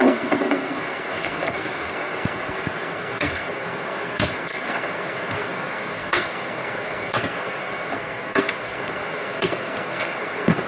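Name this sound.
machete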